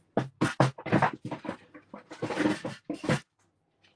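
Sheets of patterned scrapbook paper being handled and slid over the work surface: a run of short rustles and scrapes, with a longer one past the middle, then quiet near the end.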